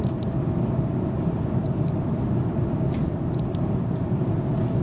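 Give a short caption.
Steady in-flight cabin noise of a jet airliner, a loud low rush with a faint steady hum, and a few faint clicks scattered through it.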